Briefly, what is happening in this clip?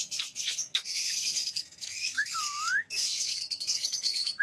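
A flock of lovebirds in an aviary chattering and chirping without a break, a dense high twittering.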